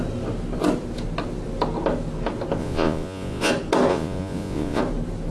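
Irregular sharp clicks and knocks of a hand tool working at the plastic condensate trap inside a Rheem gas furnace's sheet-metal cabinet as the trap is being unfastened, with two louder knocks in quick succession about two-thirds of the way through.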